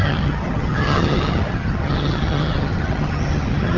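Birds calling in short, repeated calls over a low steady rumble.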